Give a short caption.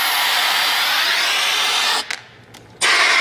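Air-driven Piab vacuum ejector with an SX42 COAX cartridge hissing as it exhausts compressed air and draws suction through a deep 20 mm suction cup.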